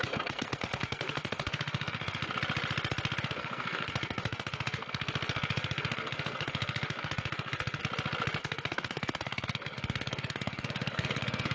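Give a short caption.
Small diesel engine of a field irrigation water pump starting up.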